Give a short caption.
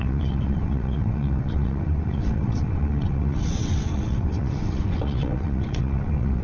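Felt-tip permanent marker drawn along a steel ruler across cardstock.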